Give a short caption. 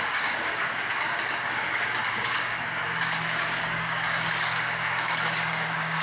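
Model freight train's wagons rolling steadily along the track, an even rushing wheel noise with a low steady hum under it.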